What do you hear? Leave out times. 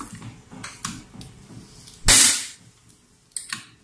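Light clicks and knocks from handling the machine.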